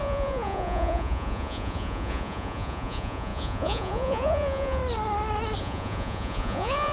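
Cat yowling in three long, drawn-out calls: the first slides down in pitch, the second wavers and falls, and the last rises and then holds. It is the warning yowl of a cat quarrelling with other cats.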